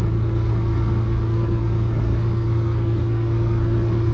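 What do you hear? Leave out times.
Chenglong concrete mixer truck's diesel engine running as the truck is driven, heard from inside the cab: a steady, low drone that holds almost the same pitch throughout.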